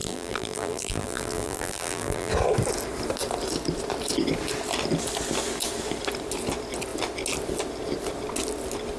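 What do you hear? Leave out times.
A person biting into and chewing a toasted Subway sandwich close to the microphone, with many small, irregular clicks of bread and mouth throughout.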